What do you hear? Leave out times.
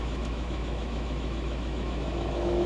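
VW T5 Transporter engine idling steadily with a low rumble, heard from inside the cab.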